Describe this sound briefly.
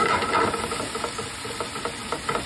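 Chard leaves sizzling in hot olive oil in a frying pan, with a silicone spatula stirring and scraping through them.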